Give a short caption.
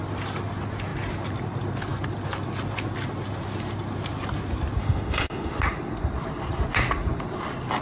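Kitchen knife slicing fresh ginger on a cutting board.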